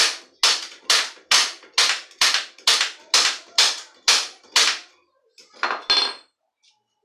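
A dozen sharp hammer blows on the steel head tube and fork of a bicycle, about two a second, stopping about four and a half seconds in. Then a brief metallic clink with a short ring.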